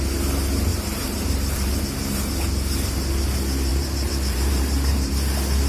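Boat engines running steadily with a low, even hum, over the rush of water past the hulls.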